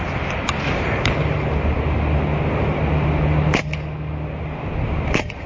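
Two rifle shots about a second and a half apart, each a sharp single crack, over a low steady background rumble.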